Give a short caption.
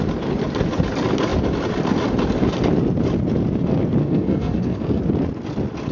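Steady wind rushing over the microphone of a dog-drawn rig moving fast, with the rolling rumble of the rig on a dirt trail behind a running team of huskies.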